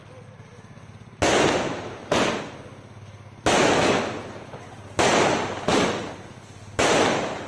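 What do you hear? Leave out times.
A 30-shot multicolour aerial firework cake firing its shots in rapid succession.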